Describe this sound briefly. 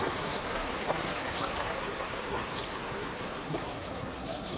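Stream water flowing and trickling steadily, with many small drips and plinks.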